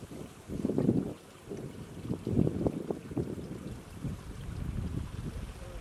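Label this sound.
wind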